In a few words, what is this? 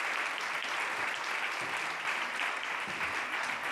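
applause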